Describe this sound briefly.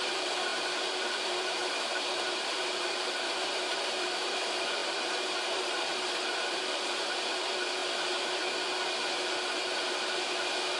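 High-powered countertop blender running steadily as it purées a thick chocolate shake mixture.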